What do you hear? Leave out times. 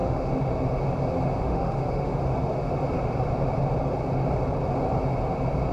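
Indoor vertical wind tunnel running at flying speed.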